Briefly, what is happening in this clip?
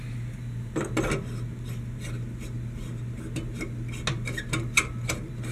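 An LED light bulb being handled and screwed into a recessed ceiling light socket.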